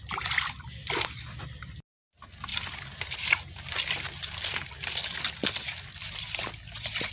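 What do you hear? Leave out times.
Irregular sloshing, splashing and squelching of wading through shallow muddy stream water and deep, sucking mud.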